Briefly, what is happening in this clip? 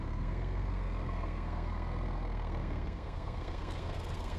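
A heavy road vehicle's engine running close by, low and loud.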